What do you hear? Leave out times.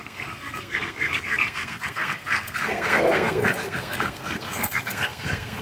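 A dog panting rapidly in quick short breaths.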